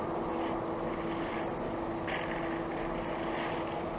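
A steady mechanical hum with one constant mid-pitched tone over an even rushing noise, unchanging in level.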